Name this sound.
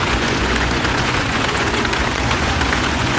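rain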